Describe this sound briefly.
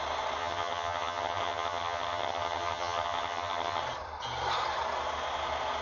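Hydraulic pump of a ScaleART RC truck's Palfinger loading crane running steadily as the crane slews and lifts a pallet, a continuous mechanical whir with a low hum that comes and goes.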